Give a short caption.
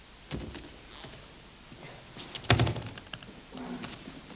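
Bodies, knees and hands thumping onto a padded martial-arts mat during grappling: about five dull thumps.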